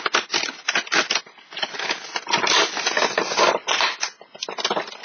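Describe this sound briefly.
Fingers picking open a cardboard door on a Cadbury chocolate advent calendar and handling the box: a quick, irregular run of small clicks, scrapes and rustles.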